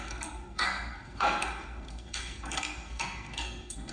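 Irregular clicks and clacks of a Juki MO-6700DA serger's covers and parts being handled and opened up by hand, about ten sharp knocks at uneven intervals.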